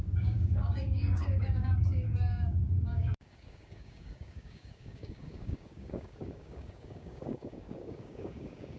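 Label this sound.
rumble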